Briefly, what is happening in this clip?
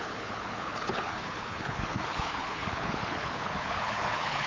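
Keys, knocks and handling noise.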